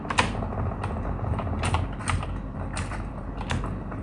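Gaming keyboard keys being pressed during play: scattered, irregular clicks, about two a second.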